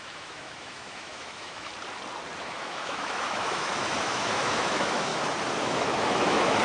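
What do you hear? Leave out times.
Rushing surf.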